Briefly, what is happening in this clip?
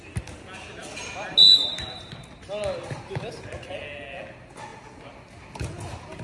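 Volleyball play in a gym: a ball being struck and thudding on the hardwood floor again and again, with players' voices calling out in the echoing hall.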